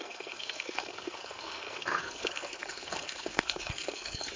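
River water trickling and burbling steadily, with a single sharp click about three and a half seconds in.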